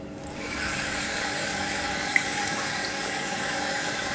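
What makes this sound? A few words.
water tap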